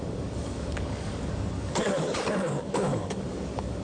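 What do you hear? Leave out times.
A pause in a man's spoken lecture, filled by the steady hum and hiss of a noisy recording.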